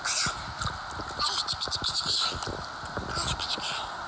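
Pool water splashing and lapping right against a phone microphone held at the water's surface: quick wet clicks and hiss in three short spells.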